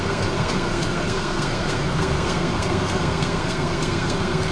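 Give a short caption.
Tram in motion, heard from inside the car.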